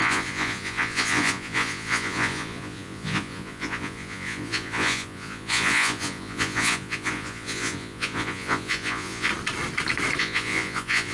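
Irregular light clicks and ticks from the plastic rollers and gears of an Epson TX650 printer's paper-feed assembly as it is worked by hand and a sheet of paper is drawn through, with faint paper rustle.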